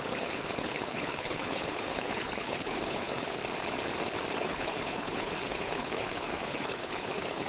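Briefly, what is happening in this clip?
Steady rain falling on a concrete and tiled rooftop terrace and the surroundings, an even hiss that does not let up.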